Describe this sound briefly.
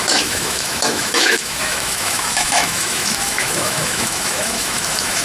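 Garlic, red onion and green chili frying in hot oil in a wok.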